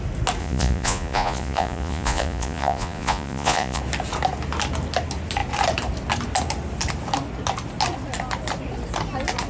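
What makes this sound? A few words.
horse hooves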